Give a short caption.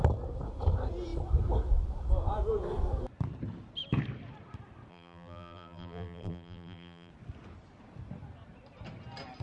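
Players' shouts and calls on an outdoor five-a-side pitch, with short sharp knocks of the football being kicked.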